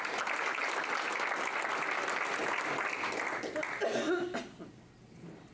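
Audience applauding, a dense patter of clapping that dies away about four seconds in.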